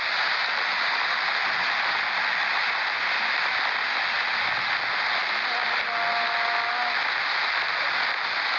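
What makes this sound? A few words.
noise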